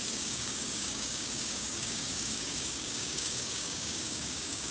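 Rainwater pouring down through a leaking ceiling in a steady, loud rush, starting abruptly just after the start.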